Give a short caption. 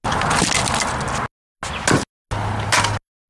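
Splitting maul striking logs on a chopping block, the seasoned wood cracking and splitting apart. About six sharp blows come in short snippets, broken by sudden brief silences between cuts.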